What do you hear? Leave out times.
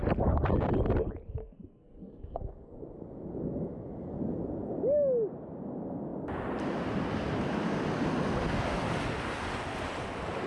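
Whitewater rapids rushing and splashing close around a kayak, picked up on a body-mounted camera's microphone.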